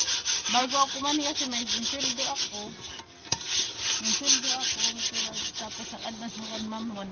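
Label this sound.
pot scrubbing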